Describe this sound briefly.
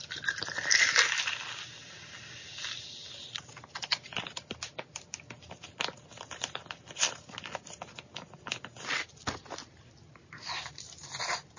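Close-up crunching and chewing of crispy fried chicken, a run of sharp crackles from each bite.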